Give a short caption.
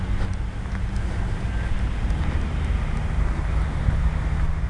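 Steady low rumble of wind buffeting a small camera's microphone.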